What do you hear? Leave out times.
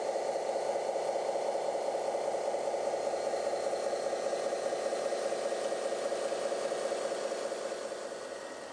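Water pump motors of model fire engines running, a steady whirring hum.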